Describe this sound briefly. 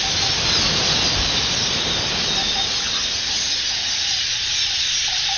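Outdoor rural ambience: a steady high-pitched hiss with scattered small bird chirps.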